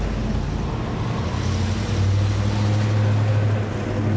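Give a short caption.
Slow-moving road vehicles passing close by.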